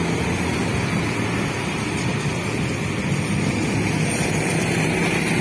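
Engine of an approaching intercity bus running over steady street traffic noise, growing gradually louder as it nears.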